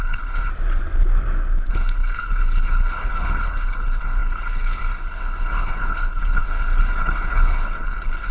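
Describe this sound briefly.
Steady rush of river water around a paddled raft.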